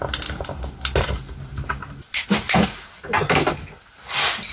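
Small metal parts clicking as they are handled, then a few louder knocks as a pair of pliers and other small items are set down on a workbench, and a short rustling scrape near the end.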